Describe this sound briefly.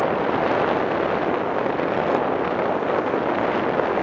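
Steady wind rush on the microphone of a camera riding on a moving motorcycle, mixed with road noise from the wet surface.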